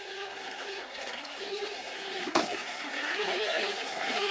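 Electric drive whine of 1/10-scale RC crawler trucks working up a rocky trail, the pitch wavering with the throttle and growing louder as the lead truck comes close. A single sharp knock about two seconds in.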